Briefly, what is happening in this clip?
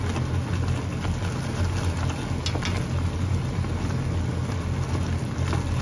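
Instant ramen broth boiling in a thin aluminium ramen pot: a steady bubbling patter over a low steady hum, with a few faint sharp clicks.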